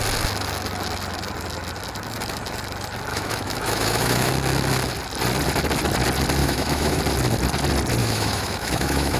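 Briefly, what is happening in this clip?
Off-road vehicle driving slowly over a rough gravel track: the engine runs with its pitch rising and falling, over a steady crunching noise of tyres on stones.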